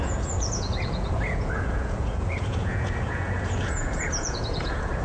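Birds chirping, with a quick run of high notes falling in pitch heard twice and scattered short chirps, over a steady low rumble.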